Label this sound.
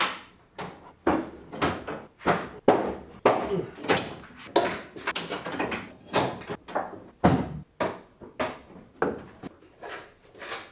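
hand tools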